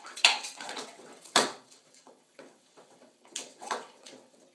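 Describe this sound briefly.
Small plastic balls and plastic cups clattering and knocking in a clear plastic storage bin as ferrets paw and rummage through them. The clicks and knocks are irregular, with a few sharper, louder knocks.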